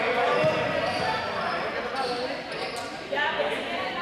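Many players' voices calling and chattering at once in a large sports hall, with balls bouncing on the court floor.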